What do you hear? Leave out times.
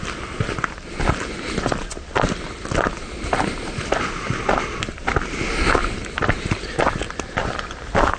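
Footsteps crunching on a stony dirt track at a steady walking pace.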